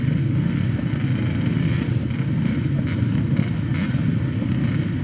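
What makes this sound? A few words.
motocross bike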